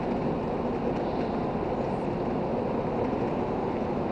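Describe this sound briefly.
The Polonia ferry's engines and propulsion running as a steady low rumble with a faint hum, as the ship manoeuvres slowly into its berth.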